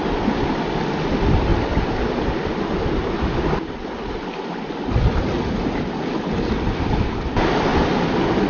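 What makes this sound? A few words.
ocean waves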